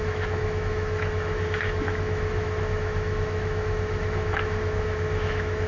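Comic book pages being leafed through: two brief, soft paper rustles, about one and a half and four seconds in, over a steady hum and hiss.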